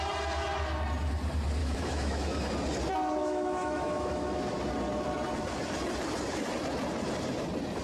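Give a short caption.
Diesel freight locomotive horns sounding over the rumble of moving trains.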